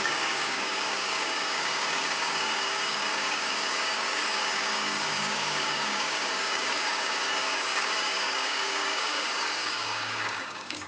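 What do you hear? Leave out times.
Machine spindle turning a single-point fly cutter that is cutting a pocket into an aluminium piston crown: a steady running and cutting hiss with a constant whine.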